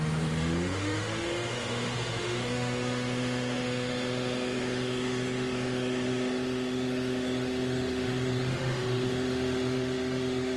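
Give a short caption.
Kawasaki Zephyr 1100's air-cooled inline-four running through an M-TEC Chukyo short-pipe exhaust.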